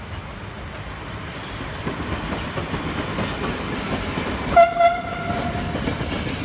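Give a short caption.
Trenitalia locomotive-hauled passenger train arriving.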